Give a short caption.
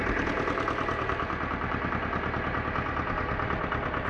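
A Pasquali 996 tractor's Lombardini LDA 672 air-cooled two-cylinder diesel running steadily, with a rapid, even knocking beat.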